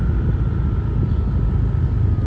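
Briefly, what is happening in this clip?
A road vehicle driving along at a steady pace: an even low rumble of engine and road noise, with a faint thin whine above it.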